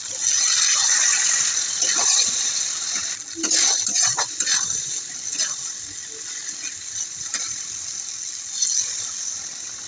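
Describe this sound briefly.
Sliced onions dropped into hot oil set off a loud sizzle. Steady frying hiss follows, flaring up several times as more is added and stirred in the pan, with the clicks and scrapes of a metal spatula against the pan.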